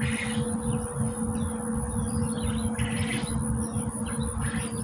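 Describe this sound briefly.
Insects droning with a steady high-pitched buzz.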